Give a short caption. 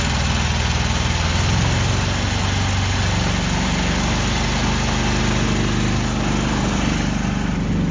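Engine of an all-terrain vehicle on big low-pressure tyres running under load as it crawls through mud, its pitch shifting and dipping as it drives.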